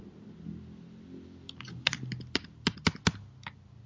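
Computer keyboard keys tapped: a run of about eight quick keystrokes in the second half.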